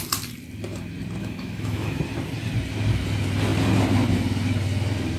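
Low rumble of a passing motor vehicle that grows louder to a peak about two-thirds of the way through, then fades near the end. A sharp click comes just after the start.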